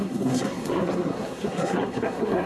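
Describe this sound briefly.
Wind buffeting the microphone over water lapping against a small boat's hull at sea.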